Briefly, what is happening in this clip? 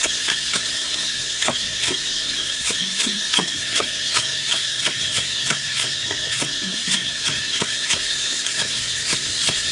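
Hands swishing raw chicken legs in a metal bowl of water, with small splashes and drips.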